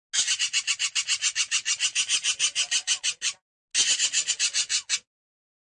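A hornbill calling in a rapid series of pulsed notes, about eight a second, for about three seconds. A second, shorter run follows about half a second later.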